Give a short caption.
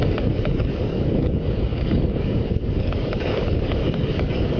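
Wind buffeting an action camera's microphone while skiing downhill, a loud steady low rumble, with the hiss of skis sliding and turning on packed snow.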